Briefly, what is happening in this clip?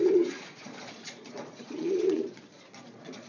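Domestic pigeons cooing.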